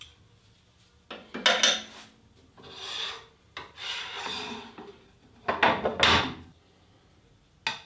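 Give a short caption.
Irregular knocks, clatters and scrapes of wooden and metal pieces being handled and set down on a table saw's cast-iron top, with a few longer rubbing scrapes in between.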